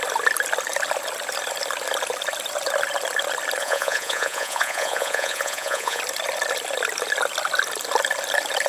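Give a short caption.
Small stream cascading over mossy rocks and splashing into a shallow pool: a steady, light trickling splash with no deep rumble.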